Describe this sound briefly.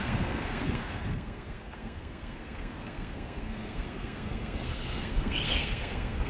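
Road traffic on a busy city street: vehicles passing close by.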